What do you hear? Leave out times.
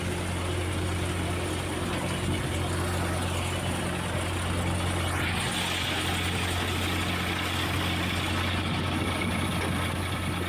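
Sonalika DI 745 III tractor's three-cylinder diesel engine running steadily at constant speed, powering a groundnut thresher, mixed with the thresher's running noise.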